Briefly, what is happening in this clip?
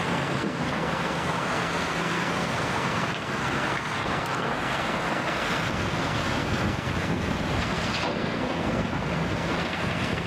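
Hitachi ZX870 LCH large hydraulic excavator working: its diesel engine running steadily under load as it digs, swings and lifts a full bucket of earth.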